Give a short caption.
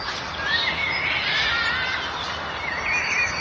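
Several songbirds chirping and trilling over a steady haze of suburban background noise.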